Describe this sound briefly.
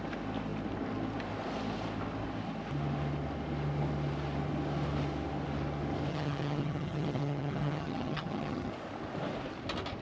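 A small fishing boat's engine running as the boat is moved to re-set its dragging anchor; its note shifts.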